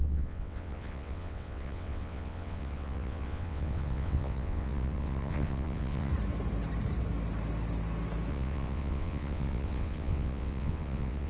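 Four-wheel-drive engine running low and steady on a rocky summit track, heard from inside the vehicle. About four seconds in, the heavy low rumble gives way to a lighter, more even noise of a four-wheel drive crawling on the track.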